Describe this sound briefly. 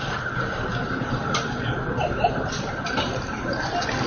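Airport apron ambience: a steady hum and faint high whine from aircraft and ground equipment.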